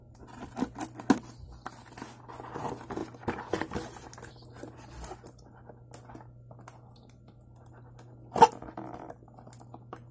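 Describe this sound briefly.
Cardboard parcel box being opened: packing tape cut with a folding knife and ripped away, and the cardboard flaps torn and crinkling, in irregular bursts. A few sharp snaps stand out.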